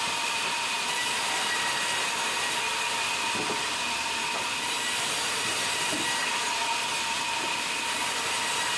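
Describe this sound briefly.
Sawmill band saw running and ripping a log as it is fed through the blade: a steady whine over an even hiss, with a few faint knocks.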